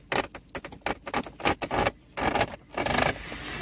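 An OBD2 code reader's plug and cable being handled and pushed into a car's diagnostic socket: a quick run of small plastic clicks and scrapes, then a short rustling hiss near the end.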